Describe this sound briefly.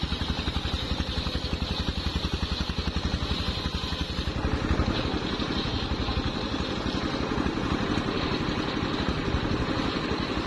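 Single-cylinder diesel engine running steadily, belt-driving an 85 cm circular saw blade.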